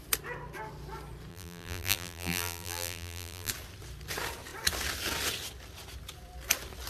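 Hand pruning shears snipping custard apple branches: about five sharp snips, a second or two apart, with leaves and twigs rustling in between.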